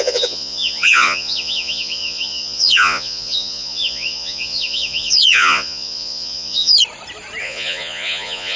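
Wild bird calls over a steady high buzz: rapid repeated chirping notes, cut by three loud calls that sweep downward, about two seconds apart. Near the end the buzz stops and a busier chorus of chirping birds takes over, over a steady high hiss.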